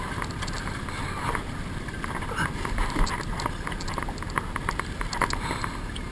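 Small aluminium boat on choppy water: a low steady rumble with scattered light ticks and taps.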